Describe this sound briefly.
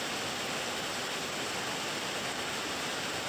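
Steady rain of a thunderstorm downpour, an even hiss that holds at the same level throughout, with no thunderclap.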